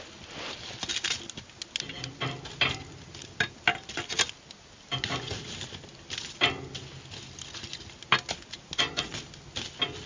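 Burning wood embers crackling: irregular sharp pops and ticks over a soft hiss. The embers come from fir, Douglas fir and spruce scraps burnt down into charcoal.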